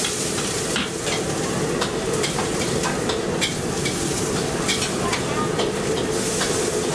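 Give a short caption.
Thin rice noodles stir-frying in a large steel wok: steady sizzling, with frequent short clicks and scrapes of a metal ladle against the pan.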